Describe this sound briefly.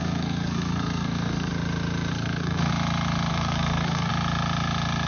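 Small single-cylinder engine of a portable water pump running steadily, pumping water through its hose.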